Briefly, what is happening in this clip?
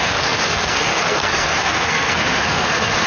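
Small waves lapping at the shoreline: a steady wash of shallow water over sand, with a few brief louder splashes as ripples break at the water's edge.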